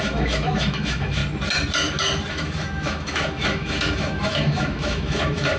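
Clicking and scraping of a toilet cistern's flush handle being worked and tightened against the ceramic tank, with a few sharper clinks about one and a half to two seconds in.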